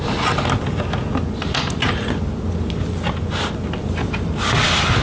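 Scattered light plastic clicks and ticks as a pry tool works along the seam of a laptop's plastic bottom case, unclipping its snap-in retainers. A short rustling scrape comes a little before the end.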